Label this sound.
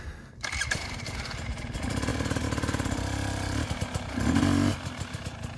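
dirt bike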